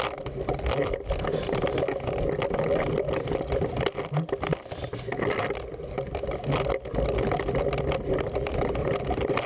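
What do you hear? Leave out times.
Wheels of a toddler's push-along walker rolling and rattling over a hard floor, heard close up from a camera mounted on the toy, with a dense run of small clicks and knocks.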